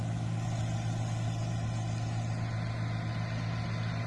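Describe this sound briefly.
International Harvester 656 Hydro tractor engine running steadily under load while driving a New Holland 38 flail chopper, which cuts sorghum-sudan grass and blows it through its spout into a wagon.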